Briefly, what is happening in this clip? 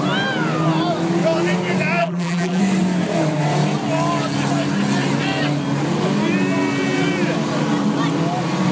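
Many banger-racing car engines revving hard at once, their pitches rising and falling over one another in a continuous din.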